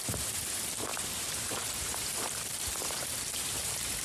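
Irregular crunching footsteps on a gravel trail over the faint, steady trickle of a small woodland stream.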